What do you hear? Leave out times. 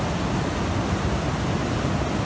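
Fast, silty glacial meltwater stream rushing loud and steady under a ladder footbridge.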